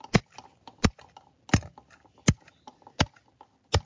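A steel hammer striking a toy race car lying in grass: six sharp knocks at an even pace, about three every two seconds.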